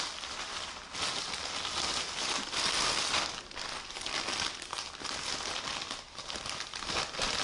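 Clear plastic wrapping crinkling and crackling continuously as it is unwrapped by hand.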